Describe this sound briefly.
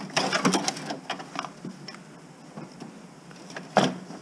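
Handling noise from a sheet-metal computer case being stripped.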